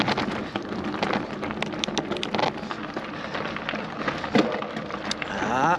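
Loaded bicycle rolling over a rough surface, with irregular crackling and sharp clicks from the tyres and rattling bike.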